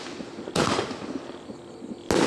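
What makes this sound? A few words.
firework cake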